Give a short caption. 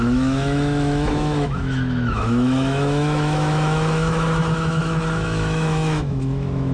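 Nissan Skyline R33's engine heard from inside the cabin, revving up and dropping again over and over through a drift run.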